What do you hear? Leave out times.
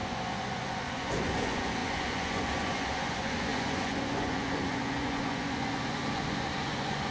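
Inside the cabin of a JR Kyushu 813 series electric train at speed: steady rumble of wheels on rail, with a low motor hum that steps up in pitch a few times as the train gathers speed.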